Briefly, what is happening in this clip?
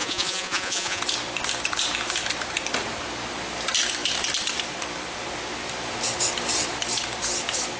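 Aerosol spray paint cans hissing as paint is sprayed, in bursts of varying length, some in quick runs of short spurts.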